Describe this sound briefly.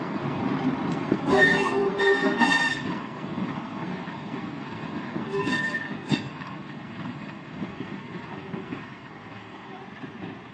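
Class 119 two-car diesel multiple unit passing close by and pulling away.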